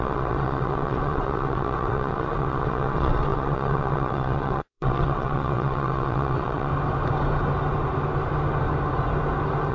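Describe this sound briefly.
Steady engine and road noise heard from inside a moving vehicle's cab, with a constant low hum.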